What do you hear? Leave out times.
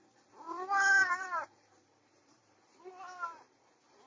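Domestic cat yowling during mating, in drawn-out wailing calls that rise and fall in pitch.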